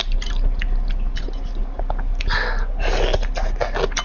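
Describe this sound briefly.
Close-miked wet chewing and lip smacks as soft braised meat in thick sauce is eaten.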